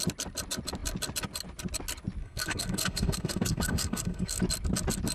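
Socket-wrench ratchet clicking rapidly, about eight clicks a second, as it is worked back and forth to loosen a nut on the carburetor of a Homelite backpack blower.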